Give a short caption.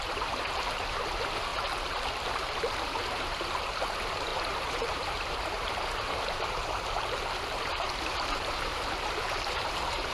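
River water flowing steadily, an even hiss with no change through the stretch.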